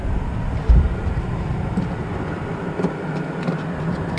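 Dinette table board and fittings being handled, with a dull thump about a second in and a sharp knock near the end, over a steady low rumble.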